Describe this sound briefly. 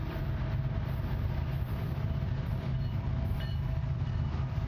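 Diesel locomotives leading a CN freight train, approaching with a steady rumble.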